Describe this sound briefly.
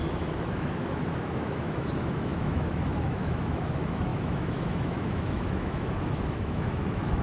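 Twin CFM56 jet engines of an Airbus A320-214 at take-off power, heard from far off as a steady low rumble.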